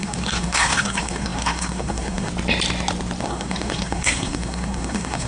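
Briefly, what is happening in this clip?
Crab leg shell being cracked and picked apart by hand, with chewing of the crab meat: a scatter of sharp cracks and clicks.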